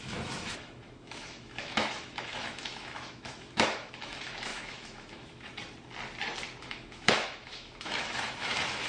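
Plastic wrapping on a rolled-up rug crinkling and rustling as it is cut and pulled open with scissors, with three sharp snaps, the loudest about two-thirds of the way through.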